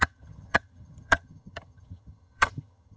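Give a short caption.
Batoning: a wooden log baton striking the spine of a D2-steel fixed-blade bushcraft knife (Holtzman's Gorilla Survival Bushwhacker), driving the blade down through a piece of split firewood.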